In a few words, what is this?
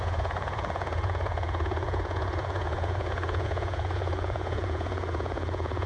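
helicopter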